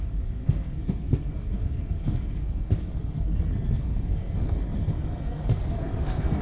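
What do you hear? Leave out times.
Passenger train coaches rolling over the track, their wheels knocking over rail joints and rumbling.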